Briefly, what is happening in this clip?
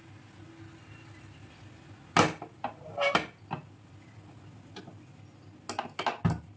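Metal kitchenware clinking and knocking as an aluminium saucepan and a steel tea strainer are handled and milk tea is poured through the strainer into a cup. A dozen or so sharp clinks.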